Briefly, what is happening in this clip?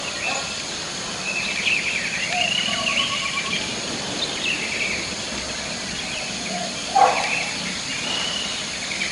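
Outdoor ambience: small birds chirping and twittering now and then over a faint steady hiss, with a few light clicks.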